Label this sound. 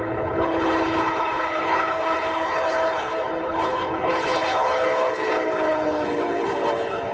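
freight train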